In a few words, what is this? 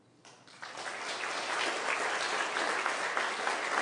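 applause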